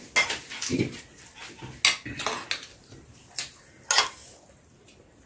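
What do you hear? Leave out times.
Eating rice and curry by hand from metal plates: irregular soft clicks, clinks and wet squelches of fingers mixing and scooping rice against the plates, with a few sharper clicks.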